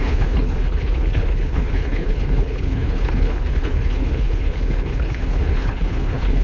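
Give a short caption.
Gravel bike tyres rolling steadily over a dirt and gravel path, with a strong low rumble of wind on the handlebar camera's microphone.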